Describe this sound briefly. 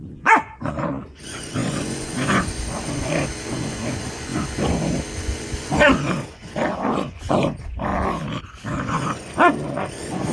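Adult Belgian shepherd mix and her puppy play-fighting.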